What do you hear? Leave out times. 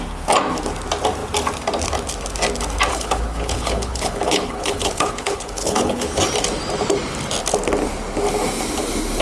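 Ribbed flexible dust-extraction hose being twisted and forced onto the plastic outlet of a table saw's blade guard: plastic rubbing and creaking with a rapid run of small clicks from the hose ribs, the hose a very tight fit.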